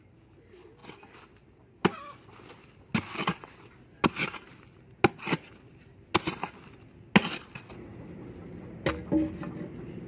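Hoe blade striking into hard earth, seven strokes about a second apart, each a sharp hit followed by a softer knock as the soil breaks loose.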